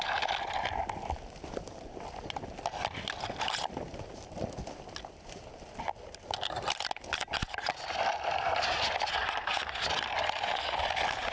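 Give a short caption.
Dry brush, twigs and dead leaves crackling and scraping as someone pushes through thick undergrowth on foot, with crunching steps in leaf litter.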